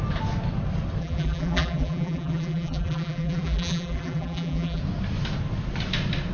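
Steady low rumble of a large ferry's engines and machinery heard inside the ship, with a few light clinks of tableware.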